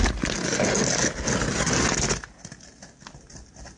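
Rustling, crackling noise with a low rumble for about two and a half seconds, then it stops and all is nearly quiet.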